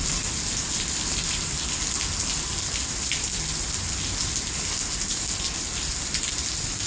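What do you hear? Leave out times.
Heavy rain pouring steadily onto a paved parking lot, a dense even hiss.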